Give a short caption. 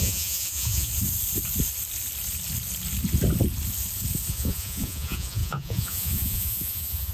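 Food sizzling over a fire.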